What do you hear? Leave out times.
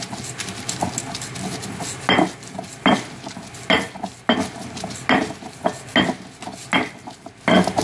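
Stone pestle (tejolote) pounding and grinding roasted green chiles with coarse salt in a volcanic-stone molcajete, making dull stone-on-stone knocks.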